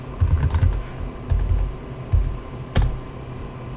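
Typing on a computer keyboard: an irregular run of key clicks, with one sharper key strike about three seconds in.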